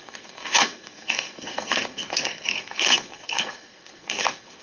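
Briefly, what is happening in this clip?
Plastic Rubik's Cube being turned quickly by hand to scramble it.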